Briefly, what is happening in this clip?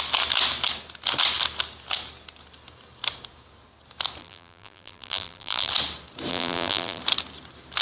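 Rubik's cube being turned fast by hand: bursts of quick plastic clicks and clacks as the layers snap round, with short pauses between the bursts.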